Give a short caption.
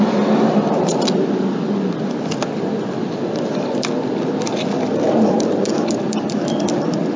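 Hands fitting a strap and mounting hardware to a motorcycle frame.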